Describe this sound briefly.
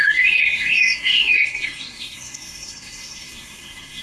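Wild birds calling and singing.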